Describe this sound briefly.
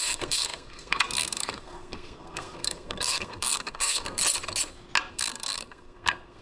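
Socket ratchet wrench clicking in uneven runs of quick clicks as 13 mm nuts are backed off the power-lead terminal studs of a winch motor.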